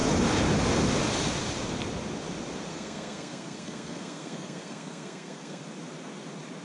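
Ocean surf: a wave breaks and washes up the sand in a steady roar. It is loudest about half a second in, then fades as the water spreads across the beach.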